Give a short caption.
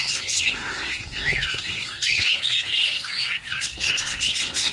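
Several budgerigars chattering and warbling together: a dense, continuous stream of quick, high chirps.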